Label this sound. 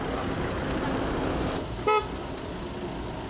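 vehicle horn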